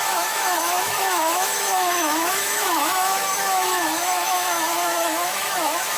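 Vacuum cleaner running, its motor tone dipping in pitch and rising again about once a second.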